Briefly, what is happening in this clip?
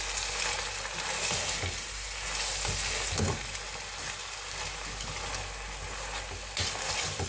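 Fried rice sizzling in a stainless steel pot as a wooden spoon stirs and scrapes through it, with frequent sharp knocks of the spoon against the pot.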